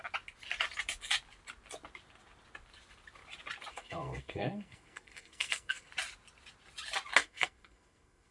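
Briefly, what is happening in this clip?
Card-box packaging being handled and torn open by gloved hands: an irregular run of crinkling, scraping and tearing of cardboard and paper.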